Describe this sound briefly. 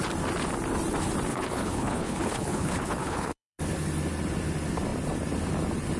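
Speedboat running fast over open sea: wind buffeting the microphone over rushing water and the boat's engine drone.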